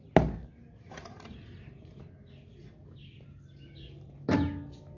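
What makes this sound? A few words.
hoe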